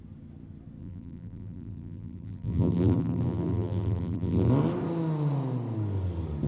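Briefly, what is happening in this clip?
Honda Brio's swapped-in 1.5-litre i-VTEC four-cylinder from a 2021 Honda City: several switch clicks.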